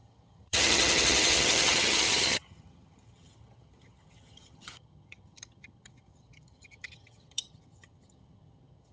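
A loud burst of steady hissing noise about half a second in, lasting about two seconds and cutting off abruptly, then light clicks and rubbing of hard plastic parts as a waterproof coupling is fitted through a drilled plastic tank cap and its nut threaded on by hand.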